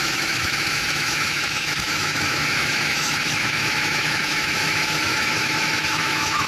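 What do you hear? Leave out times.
Go-kart engine running under acceleration from a near stop.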